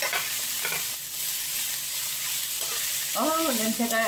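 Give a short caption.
Blanched butterbur stems sizzling in hot oil in a nonstick frying pan, stirred with a metal spoon that clicks and scrapes against the pan.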